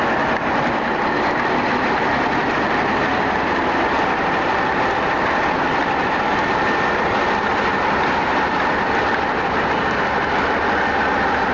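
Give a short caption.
Class 58 diesel locomotive's Ruston V12 engine running loudly under power as it pulls away with a coal train.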